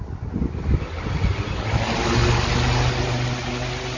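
BILT HARD 18-inch industrial wall fan switched on at its low speed and spinning up. A rush of air builds over the first two seconds, and a steady motor hum joins in and holds.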